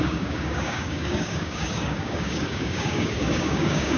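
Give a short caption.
Freight train of covered hopper wagons rolling past close by: a steady rumble of steel wheels on the rails with rattling and clicking.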